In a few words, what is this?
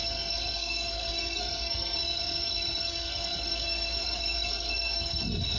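level crossing bell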